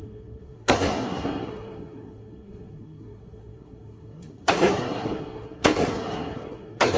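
Four 9mm Glock pistol shots, each ringing on in the echo of an indoor range: one about half a second in, then after a pause three more about a second apart.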